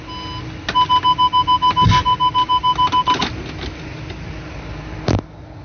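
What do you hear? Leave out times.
Volkswagen instrument cluster warning chime: one short beep.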